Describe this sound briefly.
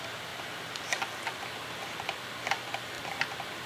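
Hand screwdriver turning small brass slotted screws into a brass box hinge.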